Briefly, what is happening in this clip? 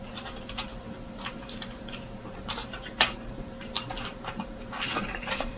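Scattered light clicks, taps and rustling as small carburetor parts and tools are handled, with a faint steady hum underneath.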